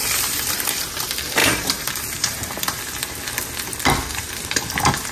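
An egg sizzling in butter in an uncoated stainless steel frying pan, a steady frying hiss broken by a few sharp clicks and knocks, the loudest about three and a half seconds in.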